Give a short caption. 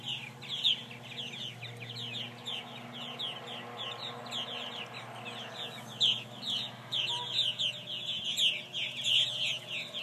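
A large flock of purple martins calling as they circle their colony houses: a dense, continuous chatter of quick, downward-sliding chirps.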